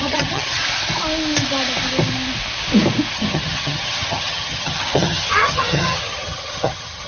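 Stinging-nettle (kandali) greens sizzling in oil in an aluminium kadhai while a metal ladle stirs and scrapes them, with short clinks of the ladle on the pan.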